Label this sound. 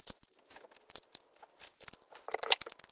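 impact wrench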